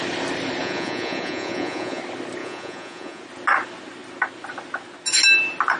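A kitchen knife and avocado slices knocking and clinking against a ceramic bowl: a few scattered light knocks, then a short ringing clink near the end, over a steady low hum.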